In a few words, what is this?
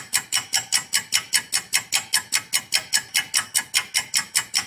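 alarm clock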